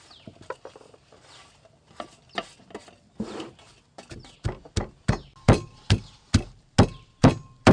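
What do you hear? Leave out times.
Wooden pestle pounding sliced lemongrass and other curry-paste spices in a clay mortar.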